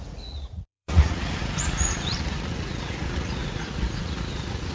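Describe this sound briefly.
Forest ambience with several birds chirping in short, high sweeping notes over a low steady rumble.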